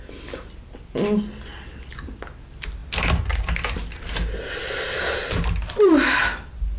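Crawfish shells clicking and crackling as they are peeled by hand, then a long hissing breath through the mouth and a loud vocal groan falling in pitch near the end, a reaction to the burning heat of the spicy noodles.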